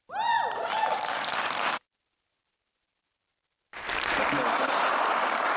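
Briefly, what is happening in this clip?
Audience applauding after a speaker finishes, in two stretches: a short burst with a brief falling tone over it.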